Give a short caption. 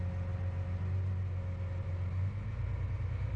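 Diesel engine of heavy harvest machinery running steadily with a deep hum, its tone shifting a few times along the way.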